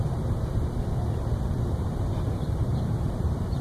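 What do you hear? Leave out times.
Steady low outdoor background rumble.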